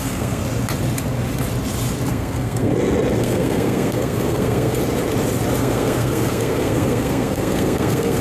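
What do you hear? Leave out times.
Broth of instant ramyeon noodles at a hard rolling boil in a small metal pot over a gas burner: a steady bubbling.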